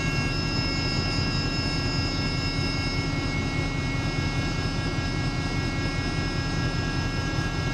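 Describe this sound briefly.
Offshore crane's engine and hydraulics running with a steady drone, heard inside the operator's cab.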